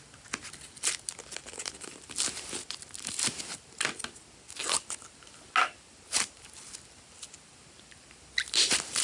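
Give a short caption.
Slime being handled.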